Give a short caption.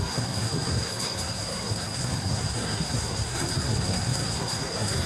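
Bicycle riding along an asphalt road: a steady low rumble of tyres on the road and wind noise, with a faint steady high-pitched tone above it.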